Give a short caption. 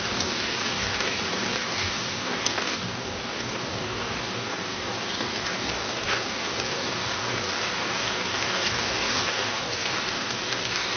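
Steady rain falling, an even hiss of drops on leaves and wet ground, from the tail of a hurricane.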